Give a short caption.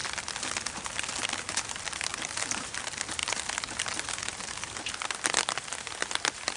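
Steady rain pattering.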